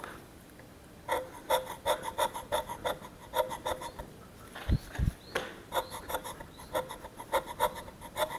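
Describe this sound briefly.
The flat chisel end of a Mokuba claw bar scraped over old painted wood in quick, short, repeated strokes, rasping as it chips off flaking paint.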